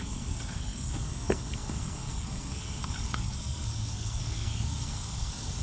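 A steady, high-pitched chorus of summer insects in the woods, with footsteps on a dirt trail and a single sharp tap about a second in.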